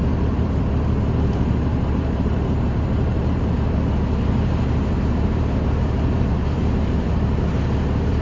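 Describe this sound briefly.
Steady noise of heavy rain and rushing floodwater over a low, steady vehicle engine hum.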